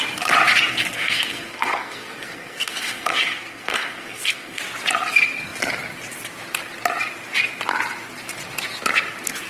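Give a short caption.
A long pickleball rally.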